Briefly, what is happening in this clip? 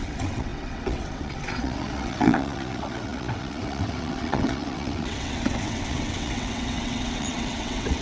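Refuse truck engine running steadily while its electric bin lift raises a plastic wheelie bin and tips it into the hopper, with sharp clanks and knocks of the bin against the lift.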